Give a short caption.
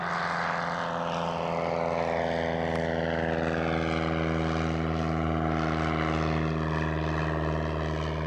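Piper J3 Cub's Continental A-65 four-cylinder engine and propeller running at climb power.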